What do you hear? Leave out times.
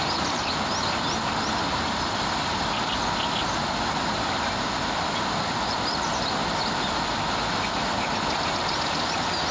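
Steady rush of water spilling through a river floodgate, with scattered short, high chirps of small birds throughout.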